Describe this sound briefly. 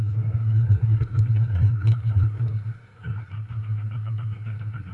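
Rally car engine heard from inside the cabin.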